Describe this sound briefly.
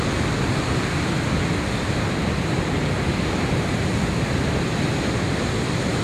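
Ocean surf: waves breaking and washing in, a steady rushing wash of white noise.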